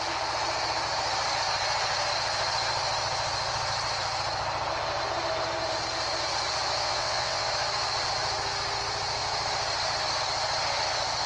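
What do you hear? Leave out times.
Band sawmill running, its vertical blade ripping lengthwise through a rain tree log: a steady mechanical din of motor, blade and wood that holds at one level throughout.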